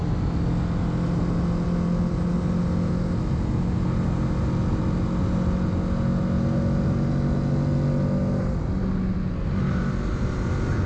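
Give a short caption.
Kawasaki Z650 parallel-twin engine running while riding, over steady wind noise.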